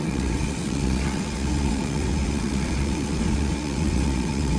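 High-speed air-turbine dental handpiece running with a steady whine over a low hum, its pitch rising about a second in, as a tooth is prepared for an amalgam filling. A brief hiss sounds near the start.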